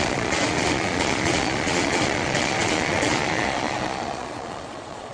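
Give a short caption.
Vande Bharat Express electric multiple-unit train passing close by, its wheels clattering over the rail joints in a steady clickety-clack.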